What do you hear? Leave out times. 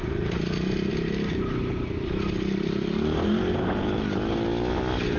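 Gas dirt bike's engine running under the rider, its pitch following the throttle.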